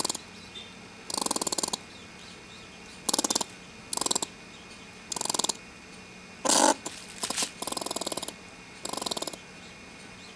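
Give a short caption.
Trapped eastern gray squirrel making agitated chattering calls.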